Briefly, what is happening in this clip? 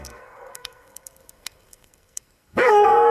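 A dog vocalising.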